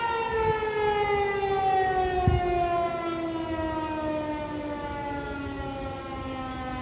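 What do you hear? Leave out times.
Electromechanical outdoor warning siren sounding its noon blast.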